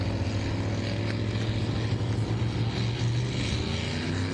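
Motorboat engines running, a steady low engine drone with a second engine note rising in pitch near the end.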